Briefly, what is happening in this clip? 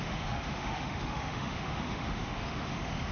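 A flash-flooded mountain stream rushing over boulders: the steady, heavy noise of white water.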